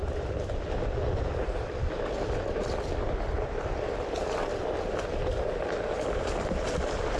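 Wheels rolling over a bumpy dirt trail with wind rushing over the microphone: a steady rumble broken by scattered small knocks and rattles.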